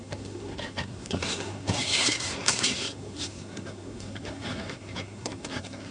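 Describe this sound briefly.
Craft knife blade cutting through thin card on a board, in irregular short scraping strokes.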